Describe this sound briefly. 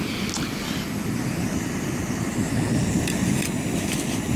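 Jetboil gas canister stove burner running with a steady low rushing noise under the pot of water it is heating.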